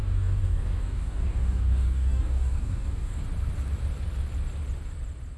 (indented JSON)
{
  "title": "cologne, rothgerberbach, verkehr an ampelkreuzung",
  "date": "2008-09-07 11:01:00",
  "description": "verkehr mittags im intervall der ampelanlage an grosser strassenkreuzung\nsoundmap nrw - social ambiences - sound in public spaces - in & outdoor nearfield recordings",
  "latitude": "50.93",
  "longitude": "6.95",
  "altitude": "53",
  "timezone": "Europe/Berlin"
}